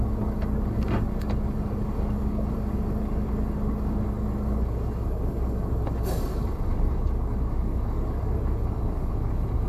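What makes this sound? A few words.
vehicle interior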